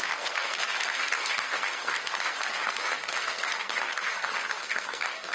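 Audience applauding, many hands clapping together in a dense, steady patter that tapers off near the end.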